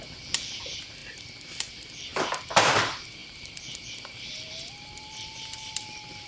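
Crickets chirping steadily in the background. A short loud burst of noise comes about two and a half seconds in, and a thin steady tone that rises slightly sounds near the end.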